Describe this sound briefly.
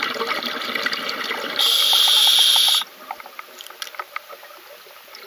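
Scuba diver breathing through a regulator underwater: three rushes of exhaled bubbles, each ending in a short, higher hiss as the diver inhales, with a few sharp clicks in the quieter spells between breaths.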